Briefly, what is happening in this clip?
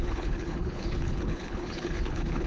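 Wind buffeting the microphone in a low rumble, with a run of hard, irregular clacking knocks on top.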